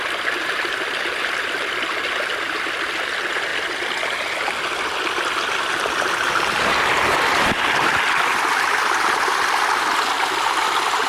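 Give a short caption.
Snowmelt water running out from under a snowfield and trickling over logs.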